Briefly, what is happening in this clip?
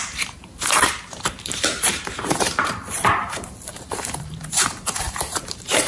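Hands squeezing and pulling soft clay and slime, making irregular sticky crackles, pops and tearing sounds.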